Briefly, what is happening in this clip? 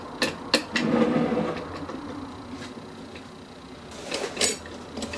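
Small steel parts of a one-arm bandit's payout mechanism being handled: light metallic clicks and clinks as payout-slide springs are hooked on, with a brief scraping rustle.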